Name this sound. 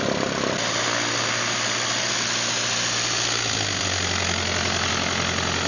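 aircraft engine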